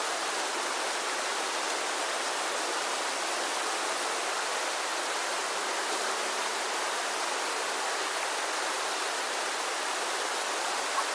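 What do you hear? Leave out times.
Steady rushing of whitewater from a breaking standing wave on a river.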